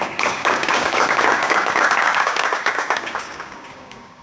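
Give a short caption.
Small group of people clapping.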